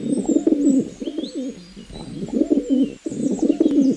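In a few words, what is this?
pigeon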